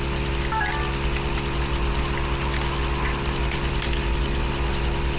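A steady low hum and hiss of background noise, with a few faint clicks of a plastic action figure's parts being handled.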